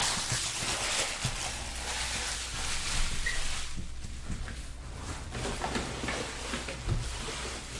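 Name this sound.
card wrappers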